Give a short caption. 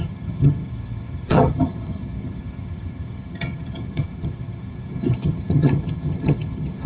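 Screwdriver turning small slotted screws into a wooden base: close, dry clicks and scrapes of the blade in the screw slots and the threads biting.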